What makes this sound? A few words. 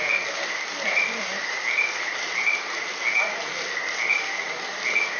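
frog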